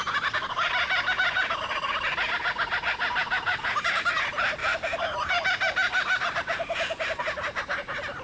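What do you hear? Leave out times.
Birds chirping and twittering.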